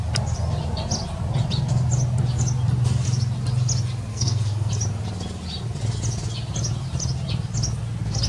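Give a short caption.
Small birds chirping.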